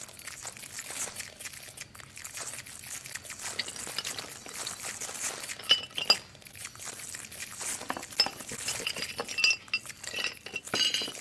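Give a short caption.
Clusters of light, bright clinks and crackles, like glass being handled, over a steady hiss, returning several times: part of a live-mixed, processed sound-art piece built from a house's own sounds.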